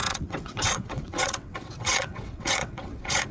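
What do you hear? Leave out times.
Ratchet wrench clicking on the front suspension bolts.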